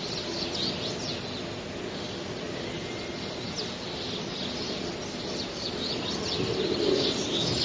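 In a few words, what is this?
bird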